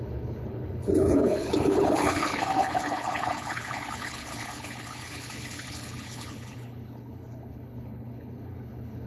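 Sloan Dolphin flushometer flushing a toilet that runs on recycled mineral oil instead of water. The valve opens about half a second in with a sudden loud rush that eases over a few seconds and cuts off sharply about six and a half seconds in, leaving a softer steady wash in the bowl.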